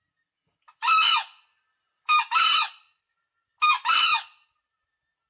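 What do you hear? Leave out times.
Male green junglefowl lure call.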